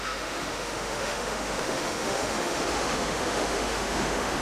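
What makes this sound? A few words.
sea waves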